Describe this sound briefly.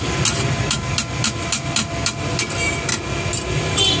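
Metal spatula chopping and scraping shredded chicken on a flat-top steel griddle.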